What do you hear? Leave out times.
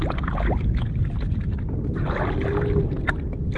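Water splashing and trickling in several short bursts beside a kayak as a caught fish is let go by hand, over a steady low wind rumble on the microphone.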